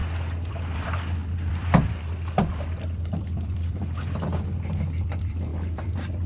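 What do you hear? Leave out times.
Small fishing boat's outboard motor running at a steady low hum.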